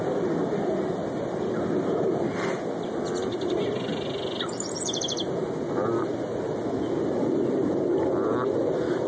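Bird calls: a rapid, high chirping trill in the middle, then a few short, lower chirps, over steady outdoor background noise.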